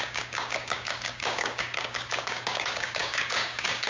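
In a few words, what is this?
hand slaps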